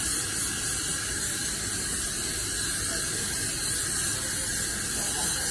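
Counter-top hat steamer blowing a jet of steam in a steady hiss, with a straw cowboy hat held in the jet to soften the straw for shaping.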